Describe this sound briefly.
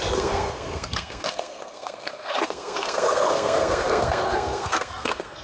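Urethane skateboard wheels rolling over concrete skatepark surfaces, the rolling noise swelling and easing as the rider carves. Sharp clacks of the board hitting the concrete come through it again and again.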